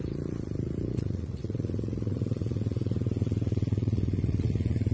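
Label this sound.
engine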